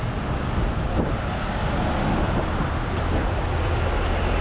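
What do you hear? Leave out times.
Road traffic rumbling steadily on a busy street.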